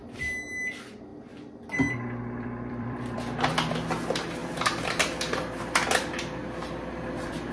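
Microwave oven being started: a knock, a high keypad beep and a second short beep, then the oven begins running with a steady low hum and a few clicks and knocks over it.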